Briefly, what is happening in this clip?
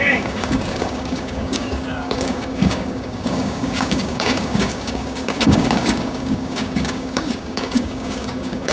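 Platform tennis rally: sharp knocks of paddles striking the ball at irregular intervals.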